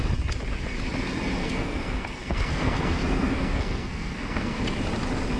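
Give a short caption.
Specialized Stumpjumper Evo mountain bike riding down a dirt and gravel flow trail, recorded on the rider's action camera: a steady rumble of knobby tyres on loose dirt, with short knocks and rattles from the bike over bumps and wind rushing over the microphone.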